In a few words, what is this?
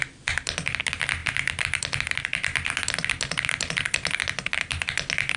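mechanical keyboard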